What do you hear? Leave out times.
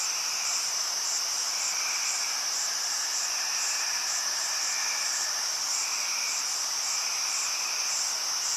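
Night insect chorus of crickets and other insects.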